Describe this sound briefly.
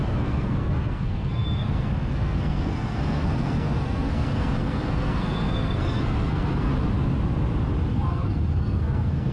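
Motorcycle riding through town traffic, heard from the rider's camera: a steady low rumble of engine, road and passing vehicles, with a few faint short high tones.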